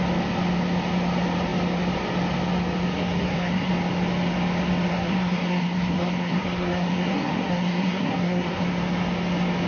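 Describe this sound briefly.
Shop machinery running steadily.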